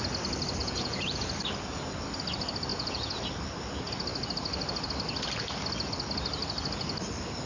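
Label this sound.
insects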